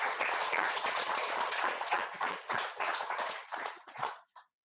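Audience applauding, a dense run of hand claps that thins to a few last claps and stops about four seconds in.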